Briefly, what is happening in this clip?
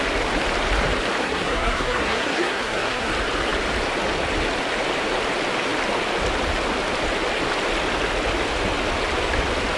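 Shallow mountain creek running over rocks: a steady rush and burble of flowing water.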